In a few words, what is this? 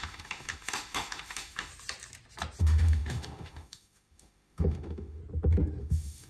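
vinyl sheet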